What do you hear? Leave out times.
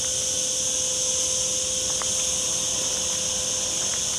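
Chorus of cicadas, a steady high-pitched buzz.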